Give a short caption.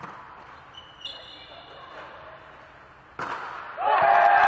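Volleyball being struck during a rally in an echoing gym: a few sharp hits of the ball.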